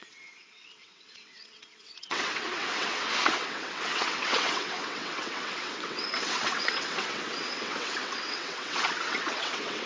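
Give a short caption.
Leafy brush rustling and scraping against an inflatable kayak.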